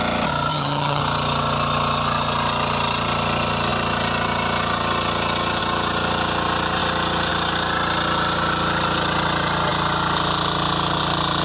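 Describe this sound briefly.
Shrachi power weeder's engine running steadily as the machine is walked along a furrow between crop rows.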